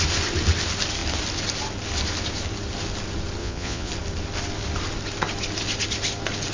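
Hands rubbing together with alcohol hand gel for hand hygiene: a faint, continuous scratchy rubbing of skin on skin.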